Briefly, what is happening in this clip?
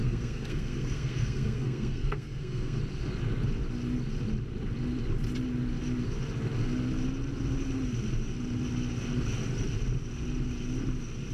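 ATV engine running under way, heard from on board, its revs rising and falling, with a steady rush of noise over it.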